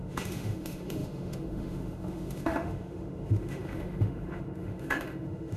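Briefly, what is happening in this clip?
A handful of light taps and clinks on a metal serving platter as pieces of food are picked off it by hand, over a steady low hum.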